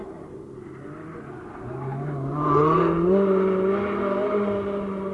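Drift car's engine at high revs as it slides through a corner: distant at first, then climbing in pitch and growing loud as it comes past about two and a half seconds in, holding high revs and fading as it pulls away.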